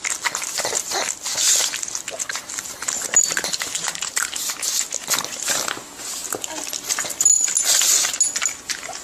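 A pug close to the microphone making short, irregular breathy noises mixed with clicks.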